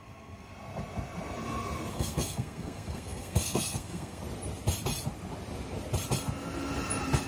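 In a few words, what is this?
passenger train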